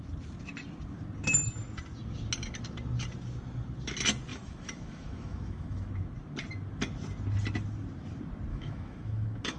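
Irregular metallic clicks and clinks of wheel bolts and a wrench being worked on a Volkswagen Passat's alloy wheel; one sharp clink about a second in rings briefly. A low steady hum runs underneath.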